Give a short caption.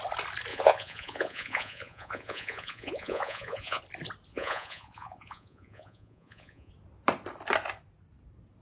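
A hand stirring and squeezing thick muddy water in a plastic tub: wet squelching and sloshing in irregular spells.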